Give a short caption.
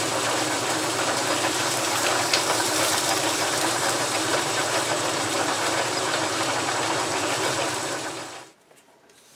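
South Bend 11 metal lathe running steadily, its motor and belt drive whirring while a threading tool cuts internal threads in a thick steel back plate.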